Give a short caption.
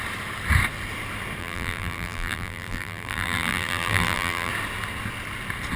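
Small waves washing over a shallow rocky reef shelf.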